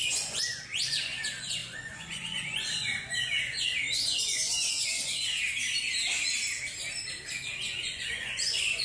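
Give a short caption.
Many caged greater green leafbirds (cucak hijau) singing at once in competition.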